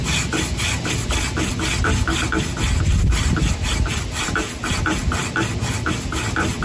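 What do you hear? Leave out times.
Hand-drill friction fire-making: a horseweed spindle spun back and forth between the palms, its tip grinding in the divot of a water oak fireboard, making a rapid rhythmic scratching broken by a few short pauses. This is the drilling that grinds out hot dust to form an ember.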